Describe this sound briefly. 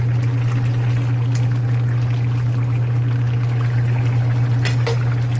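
Coconut-milk stew simmering in a stainless steel pan on a gas stove: a steady hiss over a steady low hum.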